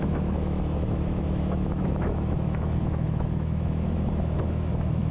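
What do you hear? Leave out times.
Honda scooter engine running steadily while riding along at cruising speed.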